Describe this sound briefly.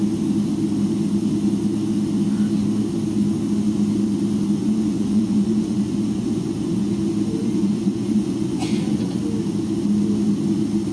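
Steady engine and cabin hum inside a Boeing 777-300ER, its GE90-115B jet engines running at low power as the airliner taxis.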